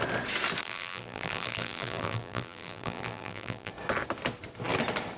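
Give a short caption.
Paper backing rustling and crackling as it is peeled from a self-adhesive sticker while fingers press and smooth the sticker onto an acrylic panel, with scattered sharp clicks.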